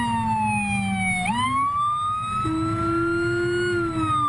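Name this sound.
police siren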